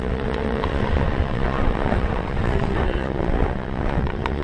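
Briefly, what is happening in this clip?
Infiniti G37x sedan's V6 through an aftermarket Ark Grip exhaust, running under load as the car drives on snow, its note rising and falling with the revs over a steady low rush.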